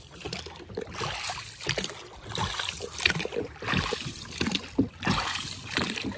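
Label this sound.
rowboat oars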